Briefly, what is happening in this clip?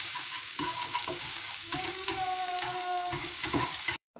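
Beaten eggs sizzling in a hot rectangular egg pan on a gas burner.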